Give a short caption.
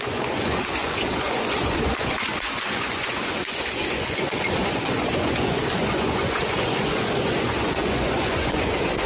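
Heavy rain falling steadily on pavement and metal, an even hiss.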